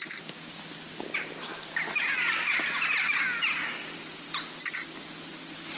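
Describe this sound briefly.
A flock of birds calling faintly.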